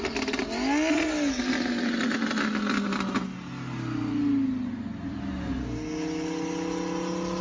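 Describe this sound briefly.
Lamborghini Huracán V10 with exposed, open exhaust pipes, revving hard. The pitch climbs and falls several times.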